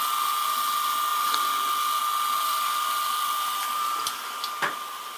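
The open tape mechanism of a Philips DVD755VR DVD/VCR combo running with a cassette loaded: a steady high whine over a hiss, which the owner calls a well-worn mechanism. The whine drops about three and a half seconds in, and a single click follows.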